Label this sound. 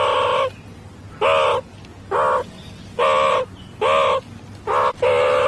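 macaw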